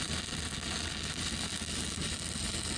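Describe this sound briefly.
Stick (shielded metal arc) welding on a steel cylinder.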